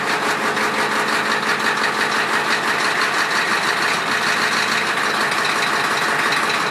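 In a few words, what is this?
truck engine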